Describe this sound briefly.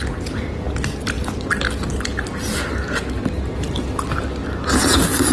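Eating noodles: scattered soft wet chewing clicks.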